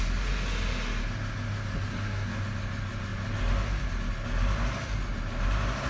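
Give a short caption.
Volkswagen LT 2.5 TDI (AVR) five-cylinder diesel engine being started.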